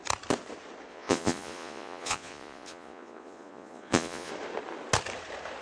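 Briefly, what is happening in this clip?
Fireworks going off.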